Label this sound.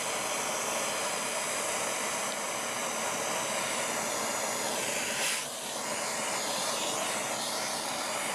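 gas torch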